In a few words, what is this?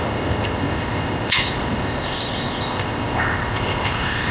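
woodpecker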